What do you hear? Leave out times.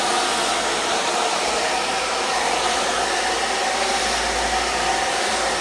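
Handheld hair dryer blowing steadily, its motor giving a constant whine over the rush of air.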